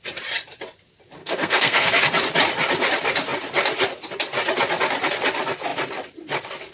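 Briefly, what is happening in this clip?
Tenon saw cutting through a thick fallen branch held in a workbench vise: rapid back-and-forth strokes rasping through the wood.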